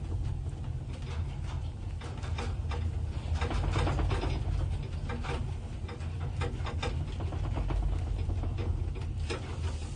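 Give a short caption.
Ride noise inside a 1977 Zremb elevator car travelling down: a steady low rumble with repeated bursts of clicking and rattling.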